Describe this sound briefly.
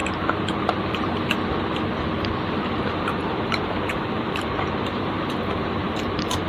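A person biting and chewing pieces of spicy chicken curry, with many small wet clicks and crunches scattered through it.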